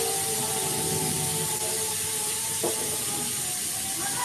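Pressure cooker whistle releasing steam: a loud, steady high hiss with a faint steady tone beneath it.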